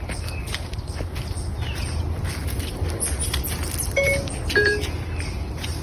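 Footsteps on a dirt trail strewn with dry leaves and pine needles, with birds chirping lightly in the background. Two short pitched notes sound about four and five seconds in.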